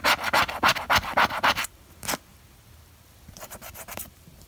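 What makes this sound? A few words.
scratch-off ticket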